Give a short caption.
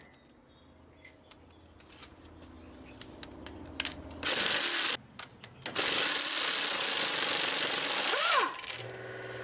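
Pneumatic impact wrench hammering the axle flange nuts off a semi truck's drive hub in three bursts.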